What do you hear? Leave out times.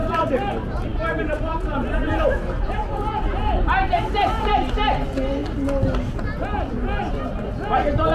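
Several people's voices talking and calling out, overlapping one another, with no clear words.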